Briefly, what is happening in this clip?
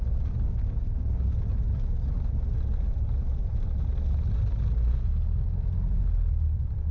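Piper Warrior II's four-cylinder Lycoming piston engine and propeller running at low power while the aircraft taxis, heard from inside the cabin as a loud, steady drone.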